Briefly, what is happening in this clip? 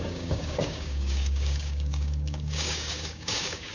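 Plastic bag crinkling and rustling as items are pulled out of it.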